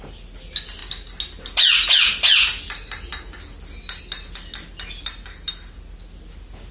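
Cockatiel chicks squawking for food, with three loud, harsh calls about one and a half seconds in. Around them, a run of quick clicks from a metal spoon stirring hand-feeding formula in a small ceramic cup.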